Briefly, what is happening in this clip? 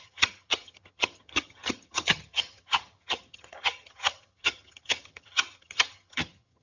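Small boxes and packets being handled and sorted: a long run of light taps and clacks of cardboard and plastic being picked up and set down.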